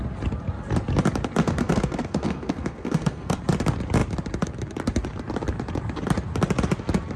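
Fireworks display, a continuous barrage of aerial shell bursts and crackle, with many sharp reports a second and no gaps between them.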